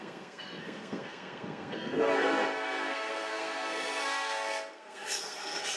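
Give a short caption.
Diesel locomotive air horn on a Norfolk Southern EMD SD70ACE sounds a short blast.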